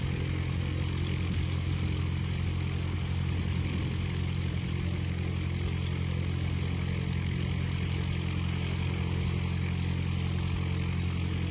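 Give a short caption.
An engine idling at a steady, unchanging speed, a constant low hum that runs on without a break.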